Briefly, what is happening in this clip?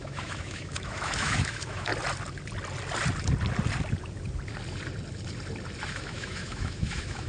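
Fish thrashing in a shallow, muddy trickle of water, making faint, irregular splashes and sloshing.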